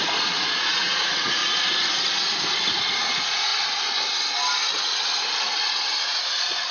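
GWR 5101 class 2-6-2 large prairie tank steam locomotive moving slowly off under a steady loud hiss of steam, easing a little near the end.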